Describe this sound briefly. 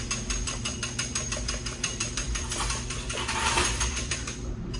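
Hand wire whisk beating powder and a little cold water in a glass measuring cup, the tines clicking rapidly and evenly against the glass.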